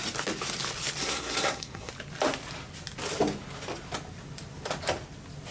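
Plastic packaging bags crinkling and rustling as bagged sewing-machine accessories are handled, with a few knocks as items are set down on the table, the sharpest about two seconds in.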